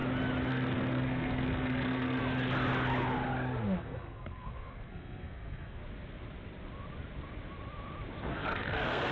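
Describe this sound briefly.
The electric motor and propeller of a Parkzone Radian Pro motor glider runs at a steady pitch, with airflow rushing over the wing-mounted camera.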